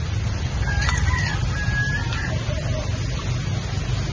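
A rooster crows once, starting about half a second in and ending with a held high note, over a steady low rumble.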